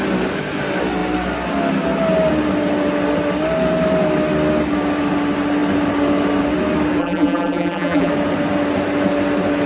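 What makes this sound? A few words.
blender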